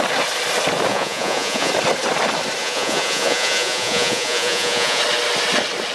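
Eurocopter EC135 rescue helicopter climbing away after takeoff: the rapid beat of the main rotor blades over a steady turbine whine, loud, easing off a little near the end.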